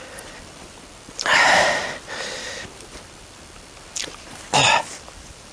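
Branches being handled and broken: a rustling swish about a second in, then a sharp crack about four and a half seconds in, the loudest sound.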